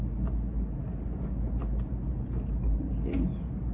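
A few faint clicks and handling sounds as fabric is set under a serger's presser foot, over a steady low hum; the serger is not stitching.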